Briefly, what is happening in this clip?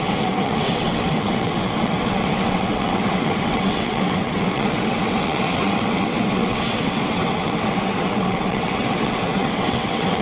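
Turbine engine of a Bell Boeing MV-22 Osprey running steadily on the ground: an even whine over a low hum, at a constant level.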